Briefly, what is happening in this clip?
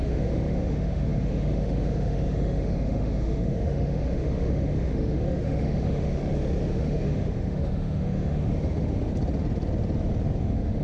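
Single-cylinder four-stroke engine of a 2014 Honda CRF250L dual-sport motorcycle running steadily at trail speed, heard from a helmet-mounted camera with heavy low rumble.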